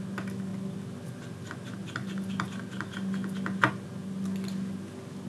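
Small irregular clicks and ticks of a precision screwdriver and tiny screws being driven into a tablet's metal bracket, the loudest click about three and a half seconds in, over a faint steady hum.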